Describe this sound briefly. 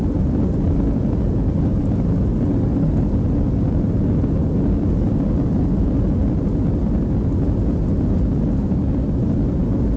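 Boeing 737-300's CFM56-3 turbofan engines spooling up to takeoff thrust, heard inside the cabin over the wing.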